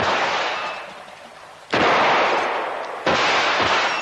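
Three handgun shots roughly a second and a half apart, each a sharp crack followed by a long, fading echo.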